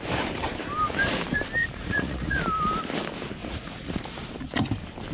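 Jacket and hand rustling while handling a freshly caught yellow perch, then one sharp knock about four and a half seconds in as the perch drops into a plastic bucket.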